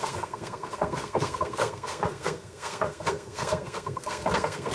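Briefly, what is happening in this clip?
A small screw being turned by hand with a screwdriver into the computer's sheet-metal chassis: a run of faint, irregular clicks and light scraping as it threads in.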